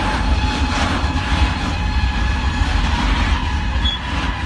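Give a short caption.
Container freight train rolling past, its wagon wheels clacking over rail joints, with a steady high-pitched tone over the rolling noise.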